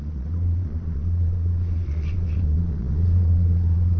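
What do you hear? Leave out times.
A steady low rumble that swells and dips.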